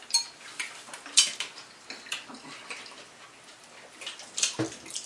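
Close-up eating sounds: a fork clinking and scraping against a glass bowl, with scattered sharp mouth clicks and smacks from chewing barbecue ribs. The loudest clicks come a little before the end.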